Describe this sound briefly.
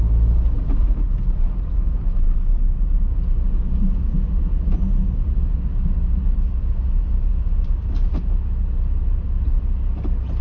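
Steady low rumble of a car on the road, with a few brief clicks.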